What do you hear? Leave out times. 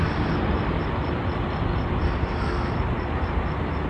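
Diesel garbage truck engine running steadily.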